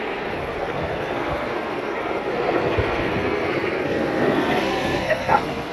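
Small waves washing onto the sand, with wind rushing on the microphone. A couple of brief high-pitched sounds come near the end.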